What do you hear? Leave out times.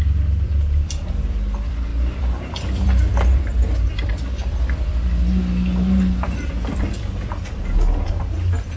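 A car driving.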